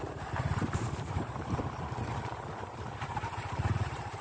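Small motorcycle engine running while riding, with wind rumbling on the microphone.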